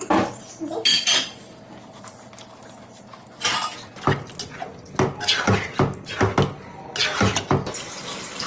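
Kitchen clatter of metal utensils knocking and clinking against cookware: a couple of knocks at the start, then a quick run of about eight sharp knocks, with a steady hiss coming in near the end.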